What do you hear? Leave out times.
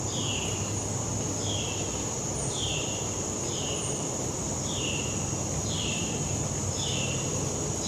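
Insects chirping steadily.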